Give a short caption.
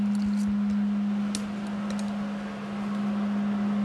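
Aluminum MIG welding with a spool gun feeding 4043 wire under argon.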